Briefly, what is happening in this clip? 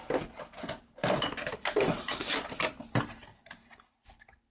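A cardboard box of LED bulbs being handled and opened by hand.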